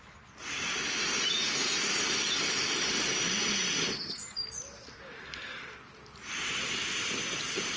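A person blowing hard through cupped hands into campfire embers to coax them into flame: two long, steady breaths of rushing air, the second starting about six seconds in. Faint bird chirps.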